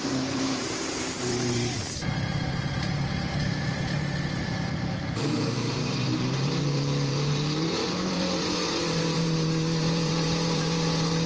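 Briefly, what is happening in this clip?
Drag-racing pickup truck idling.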